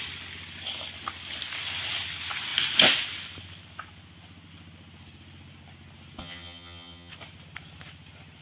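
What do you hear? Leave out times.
Steady high-pitched drone of tropical insects.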